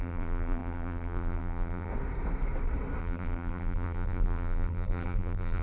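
Freight train's loaded hopper cars rolling past close by: steel wheels running on the rails with a steady, loud rumble and rattle, and a few sharper clanks a little past the middle.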